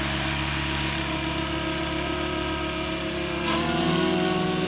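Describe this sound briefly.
Goblin 700 radio-controlled helicopter's rotors and drive running with a steady whine.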